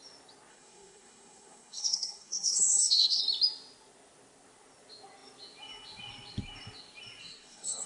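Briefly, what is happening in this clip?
European robin singing.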